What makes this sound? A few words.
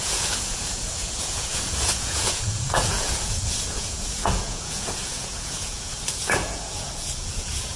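knock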